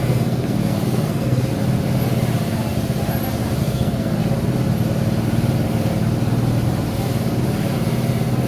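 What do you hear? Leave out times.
A motor running steadily with an unbroken low hum.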